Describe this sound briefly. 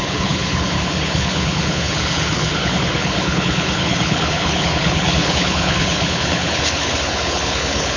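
Diesel freight train approaching, the rumble of its locomotives growing steadily louder.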